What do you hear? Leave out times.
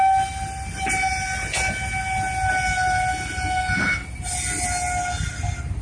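Steel train wheels squealing against the rails as the train rolls slowly.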